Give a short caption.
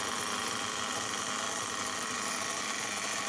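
OS Speed nitro engine of a Mugen MBX6R US 1/8-scale buggy idling steadily on its stand.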